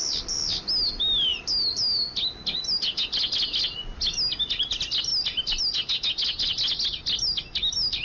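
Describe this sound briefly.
Lark singing a fast, continuous stream of high chirps and trills.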